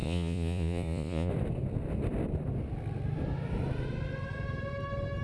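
Several dirt bike engines idling together in a start line. About halfway through, a rising whine sets in and then holds at one steady pitch.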